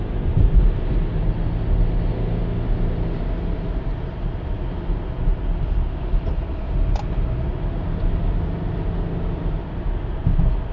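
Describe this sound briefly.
Inside the cabin of a Subaru Legacy 2.0 with a CVT on the move: a steady low rumble of road, tyre and engine noise, the flat-four petrol engine holding a fairly constant note with no gear-shift steps.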